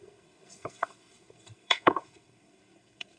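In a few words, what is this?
book pages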